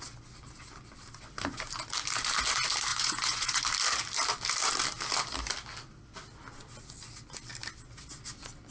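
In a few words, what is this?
card pack wrapper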